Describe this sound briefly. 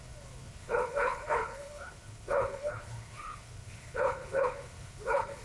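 Short, pitched bark-like animal calls, about nine of them, some in quick pairs and some single, over a steady low rumble.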